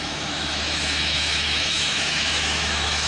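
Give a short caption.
Beechcraft AT-6's turboprop engine running at taxi power: a steady hiss and whine over a low drone.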